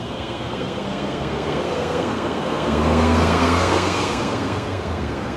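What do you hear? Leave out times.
A car driving past on a city street.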